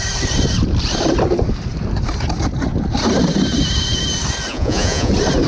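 Cordless drill spinning a spiral ice auger down through lake ice: a steady motor whine over the rumble of the auger grinding through the ice.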